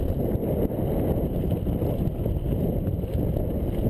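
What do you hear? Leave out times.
Steady rumble of wind buffeting a chest-mounted camera's microphone, mixed with mountain bike tyres rolling over loose gravel. Small knocks and rattles from the bike run through it.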